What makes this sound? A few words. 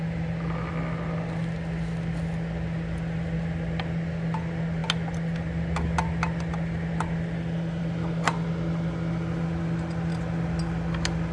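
wrench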